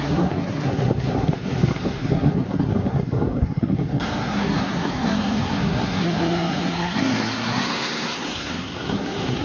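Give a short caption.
Car engines on a gravel track, in several short clips cut together: a steady engine hum whose pitch rises and falls as the vehicles accelerate and change gear.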